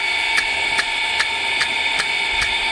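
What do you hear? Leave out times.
2-inch rain gun impact sprinkler running: its spring-loaded swing arm ticks rapidly and steadily as it swings through the water jet, over a steady hiss of spray.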